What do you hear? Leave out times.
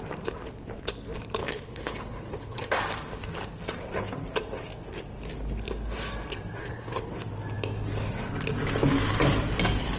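Close-up eating sounds.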